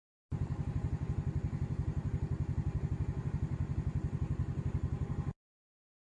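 Motorcycle engine idling, an even low pulse of about ten beats a second that starts abruptly about half a second in and cuts off suddenly near the end.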